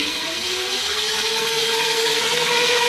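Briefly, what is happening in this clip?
Electric bike hub motor spinning up at full throttle with its wheel spinning in place on a concrete floor.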